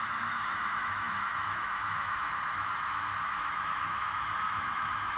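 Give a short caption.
Model diesel locomotive's small electric motor whining steadily as it runs slowly along the track, with a faint low hum beneath.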